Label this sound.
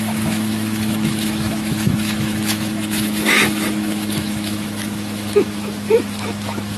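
goat hooves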